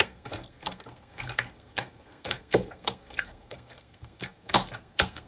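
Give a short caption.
Glossy slime being pressed and kneaded by hand, making wet, sticky clicks and pops. A couple of single pops come first.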